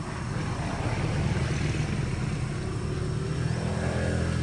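Engine running steadily with a low hum. It cuts off suddenly just before the end.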